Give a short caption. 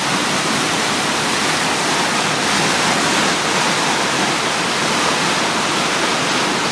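Fast brown floodwater of the Fitzroy River rushing and churning against a railway bridge's piers: a steady rushing noise.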